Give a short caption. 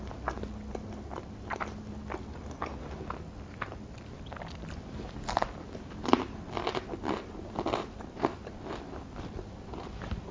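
Close-up chewing and biting of pizza, with crisp crunches from the crust.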